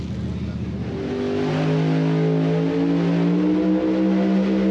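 A race car engine drones, then from about a second in grows louder, its pitch climbing slowly and steadily under load for about four seconds.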